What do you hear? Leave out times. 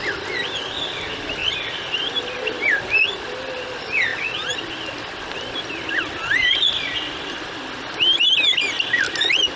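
Tristram's starlings giving short, scattered chirps and whistles, many of them quick rising or falling notes.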